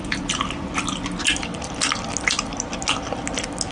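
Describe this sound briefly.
Eating sounds: scattered light clicks of a small plastic fork against a plastic takeaway tray and soft chewing of shrimp dumplings.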